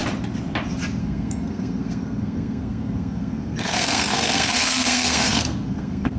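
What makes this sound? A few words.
cordless ratchet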